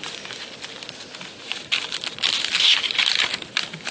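Coffee-dyed paper pages of a handmade journal rustling and crinkling as they are turned by hand. Faint at first, then a louder run of rustles in the second half, loudest about three seconds in.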